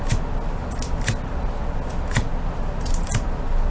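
Hard plastic card holders clicking against each other as cards in one-touch cases are moved from the front to the back of a stack: about six short, sharp clicks at irregular intervals.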